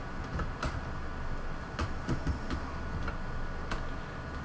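A handful of light, irregular clicks and taps as a plastic laptop battery pack and its ribbon cable are handled and set down into the opened laptop chassis.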